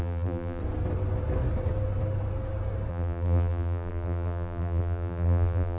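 Hino AK8 bus engine running steadily: a low drone with road noise. A faint higher whine fades out about three seconds in.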